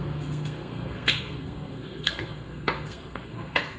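Eating at a table: spoons clicking against plates, four short sharp clicks over a steady low hum.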